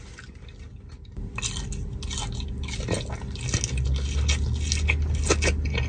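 A person chewing a sauce-covered chicken tender close to the microphone: wet chewing and lip smacks, starting about a second in.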